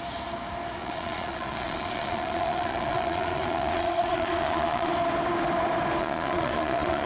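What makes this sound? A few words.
freight train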